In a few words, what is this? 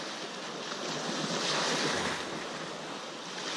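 waves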